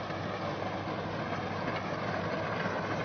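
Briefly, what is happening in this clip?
Sonalika DI 750 tractor's diesel engine running steadily under load while driving a rotavator (rotary tiller) through dry soil.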